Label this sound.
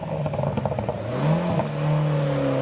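car engine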